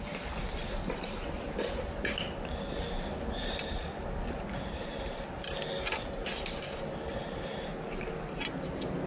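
Steady, high-pitched insect chorus, with a few scattered small clicks and taps from a tiny fish being unhooked by hand.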